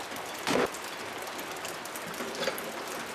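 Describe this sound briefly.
Steel tire irons clinking and scraping against a dirt bike's spoked rim as the tire is levered off and the inner tube pulled out: scattered sharp clicks and knocks.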